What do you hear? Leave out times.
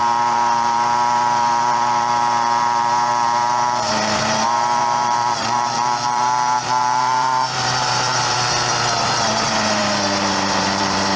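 Pocket bike's small two-stroke engine buzzing at high revs as it rides.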